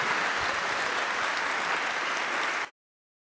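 Audience applauding steadily, cut off abruptly about two and a half seconds in as the recording ends.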